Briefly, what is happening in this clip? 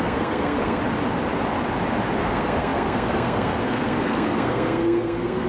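SEPTA Silverliner IV electric commuter train pulling out of the station and passing close by: a steady rumble and rattle of wheels and cars going past, with a few brief sharp noises.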